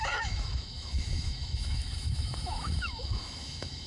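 Night insects keep up a steady high trill while a small child gives a short, high rising squeal at the start, with a few faint vocal sounds about three seconds in.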